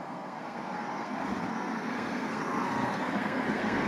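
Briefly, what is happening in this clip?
Cars passing close by on a street.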